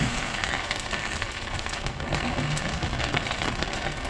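Yeast pancake sizzling and crackling in hot oil in a frying pan, with a soft thud at the start as it is turned over onto its second side.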